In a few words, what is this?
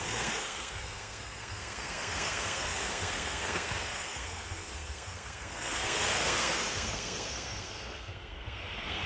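ocean waves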